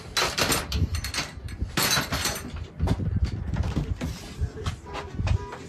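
Irregular knocks, scrapes and rustles of handling, the loudest burst about one and a half seconds in.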